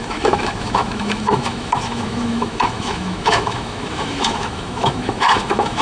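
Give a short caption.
Irregular clicks, small knocks and rustling of hands fitting the battery pack and its wiring into an electric scooter's deck, with a few sharper clicks now and then.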